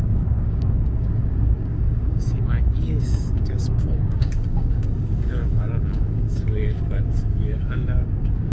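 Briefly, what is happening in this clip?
Steady low rumble of a Eurostar high-speed train running at speed, heard inside the passenger carriage, with faint voices in the background.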